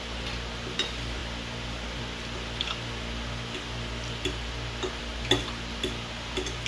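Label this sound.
cutlery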